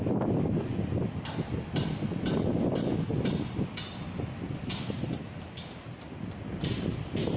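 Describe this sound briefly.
Construction site noise.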